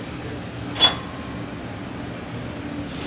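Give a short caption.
Shrimp sizzling faintly on a hot flat-top griddle over a low steady hum.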